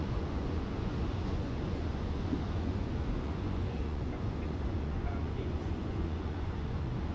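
Passenger train running along the track, a steady low rumble heard from aboard the moving train.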